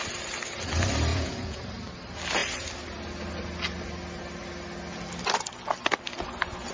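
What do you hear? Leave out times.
A car's engine runs with a steady low hum while its tyre rolls slowly over wrapped snack bars, crushing them with a few sharp crackling snaps.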